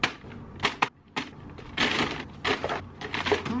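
White paper takeout bag crumpled and rustled by hand: a series of sharp crinkles with a longer rustle about halfway through.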